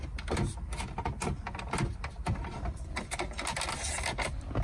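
Irregular plastic clicks and knocks from a Mk5 Golf's dashboard trim being worked loose with a plastic trim tool, its clips and panels tapping and rattling.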